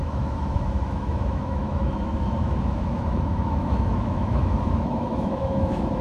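JR East 485 series electric train approaching slowly, its low rumble growing gradually louder, with a steady hum running over it.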